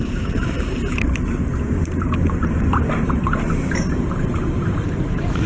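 Low, steady outdoor background noise with two short clicks, one just after the start and one near the middle.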